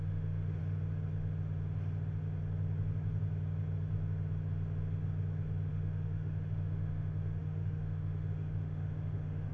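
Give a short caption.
Tow vehicle's engine running steadily while pulling a boat on a trailer.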